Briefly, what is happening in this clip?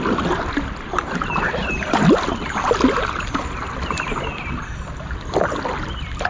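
Kayak paddling: a double-bladed paddle dipping into and pulling through river water.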